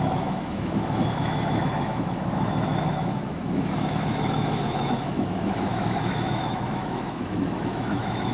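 Engine of a small inshore fishing boat running steadily as it motors slowly out under way.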